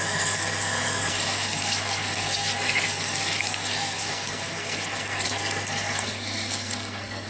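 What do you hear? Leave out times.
Metal lathe running while a large twist drill in the tailstock cuts into solid stainless steel bar, with cutting fluid pouring over the drill. A steady machine hum throughout.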